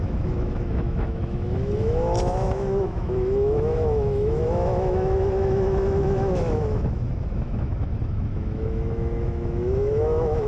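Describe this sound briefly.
Off-road vehicle engine revving up and down again and again over the dunes.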